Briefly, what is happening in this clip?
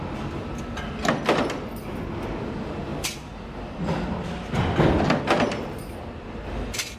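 Flywheel-driven mechanical punch press stamping sheet-metal lock plates.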